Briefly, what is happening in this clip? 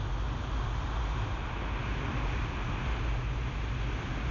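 Car driving on a wet road: steady road and tyre noise with a low engine and drivetrain rumble.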